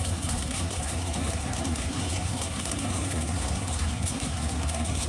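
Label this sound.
race car engine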